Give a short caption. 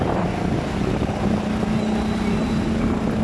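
Steady engine hum with wind and road noise from a vehicle moving through city traffic.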